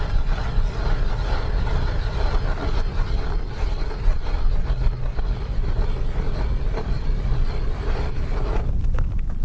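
Wind buffeting the microphone: a loud, gusting low rumble with a rushing hiss over it. The hiss drops away about eight and a half seconds in while the rumble goes on.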